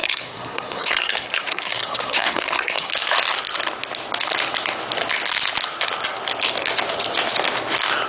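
Foil trading-card booster pack wrapper crinkling and crackling in irregular bursts as it is worked open by hand.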